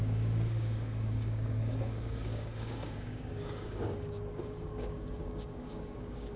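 Telehandler's diesel engine running steadily, with a steady higher whine joining about three seconds in.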